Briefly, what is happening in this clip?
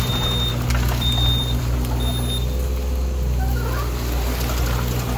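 Electric scooter's motor running with a steady low hum that shifts in pitch a few times.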